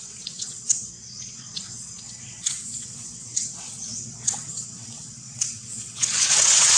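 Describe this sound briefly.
Scattered sharp clicks and crackles over a faint steady high-pitched hiss.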